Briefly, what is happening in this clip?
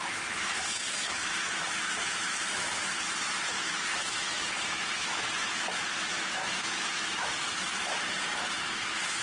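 Ground beef, rice and tomato sauce sizzling in a hot cast-iron skillet as a wooden spoon stirs through the mixture, with small scraping ticks of the spoon against the pan.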